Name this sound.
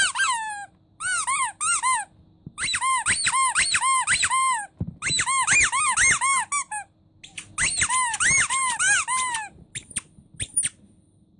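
squeaky toy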